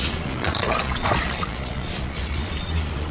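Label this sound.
fish scaling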